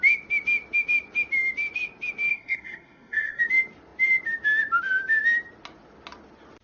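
Cockatiel whistling a run of short notes that step up and down in pitch, stopping about five and a half seconds in, followed by a few light clicks.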